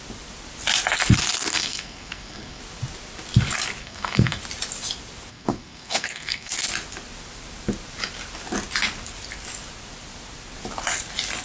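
Dry leaves being crushed, crackling and rustling in about five separate bursts a couple of seconds apart; the first, about half a second in, is the loudest.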